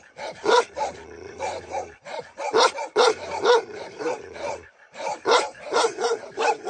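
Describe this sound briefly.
Shepherds' guard dogs barking in quick runs of several barks, with short breaks between runs.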